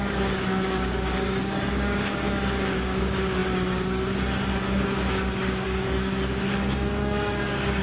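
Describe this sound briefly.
Ford 5000's four-cylinder diesel engine running steadily under heavy load, driving a one-row forage harvester that is chopping corn for silage.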